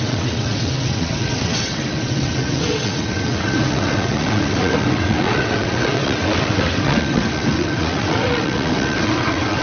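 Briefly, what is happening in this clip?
Freight train of covered hopper cars rolling past close by: a steady, heavy rumble with wheels clicking over the rail joints.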